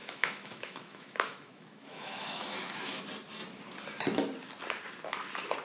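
A plastic postal bag being handled and opened on a table: scattered crinkles and small taps, with a longer steady rustle starting about one and a half seconds in.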